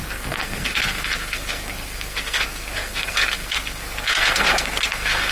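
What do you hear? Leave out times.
Small waves splashing and lapping against the hull of a sailing yacht under way: irregular soft splashes and crackles.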